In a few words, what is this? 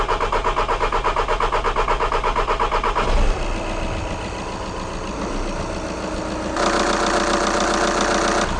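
car engine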